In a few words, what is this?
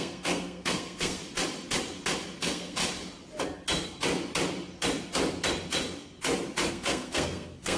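hammer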